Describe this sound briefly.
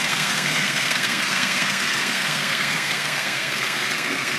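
Roco TT-scale model train running on the layout: a steady electric-motor hum and wheels rolling on the track.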